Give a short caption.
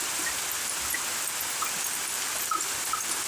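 Steady hiss of heavy rain falling on trees and ground, with a few short high-pitched sounds over it.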